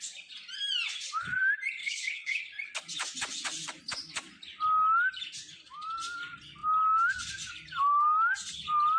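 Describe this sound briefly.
Indian ring-necked parakeet calling and whistling.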